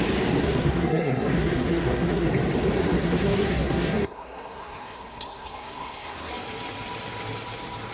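Lifting-type vacuum emulsifying mixer running, its agitator and homogenizer churning liquid in the vessel with a loud, steady, low-pitched noise. About four seconds in it drops sharply to a quieter steady hum with a faint steady tone, while liquid runs out of the discharge valve.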